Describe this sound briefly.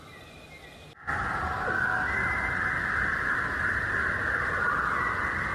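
A string of different animal sounds, each cut off abruptly for the next.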